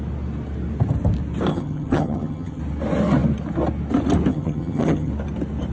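Hard plastic tool cases and a cloth tool pouch being handled and packed into a toolbox drawer: scattered knocks and clacks with a short sliding rustle, the sharpest knock about one and a half seconds in, over a steady low hum.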